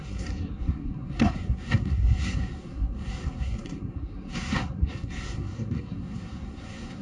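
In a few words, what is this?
scraping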